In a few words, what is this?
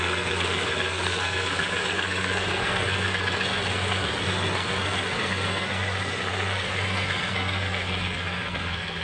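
diesel locomotive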